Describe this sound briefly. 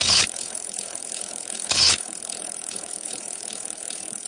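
A bicycle's rear hub freewheel buzzing steadily as the wheel spins.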